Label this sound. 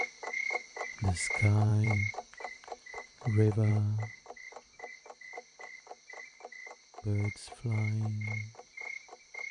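crickets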